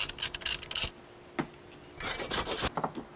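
Ratchet of a socket wrench clicking in two quick bursts as a 10 mm bolt is backed out of a water pump, with light metal clinks.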